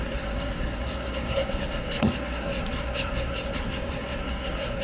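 Utility knife blade cutting into rigid pink foam insulation board, a string of faint, short scratchy strokes. One sharp click about two seconds in.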